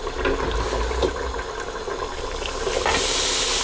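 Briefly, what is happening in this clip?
A few light clinks of utensils on a pot.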